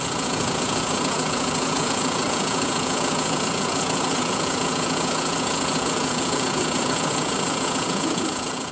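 A vehicle engine idling with a steady low hum, fading out near the end.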